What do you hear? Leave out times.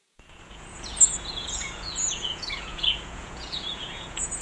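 Small garden songbirds chirping and twittering, many short high calls one after another, over a low steady rumble.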